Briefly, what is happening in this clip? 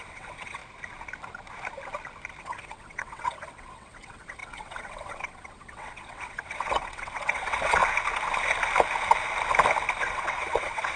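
Water trickling, dripping and lapping around a kayak being paddled across calm water, with small irregular splashes.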